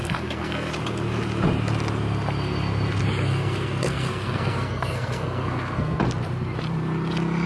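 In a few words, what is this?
car engine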